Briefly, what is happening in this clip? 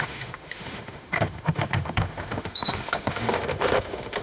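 Handling of a wireless OBD diagnostic dongle and its plug under the dashboard: a run of irregular plastic clicks and knocks as it is fitted into the diagnostic port.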